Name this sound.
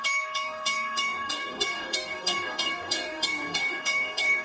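crossing bell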